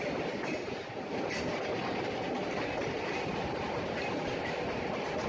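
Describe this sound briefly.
SuperVia Série 500 electric commuter train running, heard from an open window: a steady rumble of wheels on rail with irregular clickety-clack over joints and switches and some wheel squeal.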